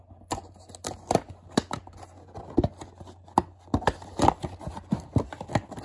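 Small cardboard blind box being opened by hand: irregular crackling, tearing and rustling of the card as the flap is prised up and pulled back, starting about half a second in.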